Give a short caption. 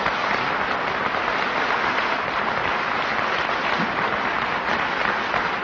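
Audience applauding, a dense, steady clapping that sets in right after a speaker's line and carries on without a break.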